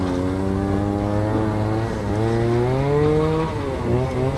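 A small engine revving: its pitch climbs and holds, climbs higher about halfway through, then falls back near the end.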